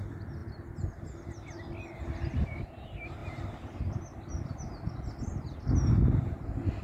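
Small birds singing, many short chirps, over a low rumble of wind on the microphone; about five and a half seconds in, a louder gust buffets the microphone.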